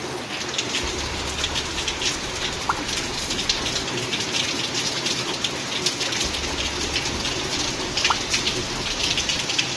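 Steady rain falling, an even hiss full of small drop patters.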